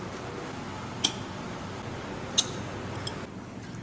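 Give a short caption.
Kitchen work with liquid: sloshing and dripping.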